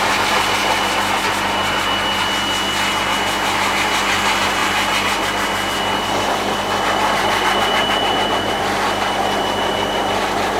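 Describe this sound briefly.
Handheld pet force dryer running: a steady rush of high-velocity air with a constant high motor whine. The air noise swells and eases as the nozzle is moved over the dog's wet coat.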